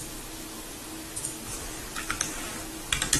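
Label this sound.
computer keyboard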